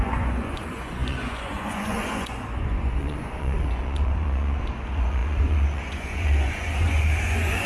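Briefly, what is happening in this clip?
City street ambience: car traffic running steadily along a busy avenue with a deep, continuous rumble, and passersby talking nearby.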